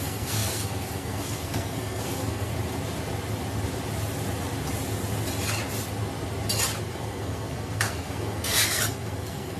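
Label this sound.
spatula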